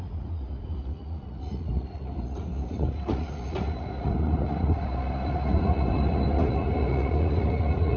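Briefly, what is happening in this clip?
Indian Railways diesel locomotive approaching and passing close by, its engine giving a deep steady throb.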